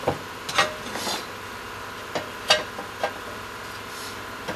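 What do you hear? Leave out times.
Handheld grinder with a sanding disc, worked against a sheet-metal tank panel.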